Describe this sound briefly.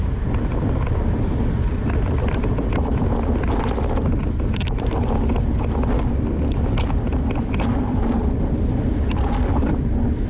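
Wind rushing over the microphone of a GoPro on a moving mountain bike, with a steady low rumble and scattered sharp clicks and rattles.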